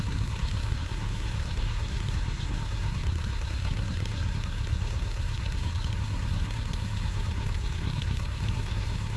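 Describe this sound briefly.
Warm 1975 Triumph Spitfire 1500 four-cylinder engine, revved by hand at the throttle linkage.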